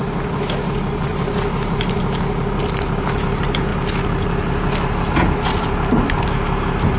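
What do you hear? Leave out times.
Fish-stocking truck running at idle, a steady hum, with a few sharp knocks and clicks over it.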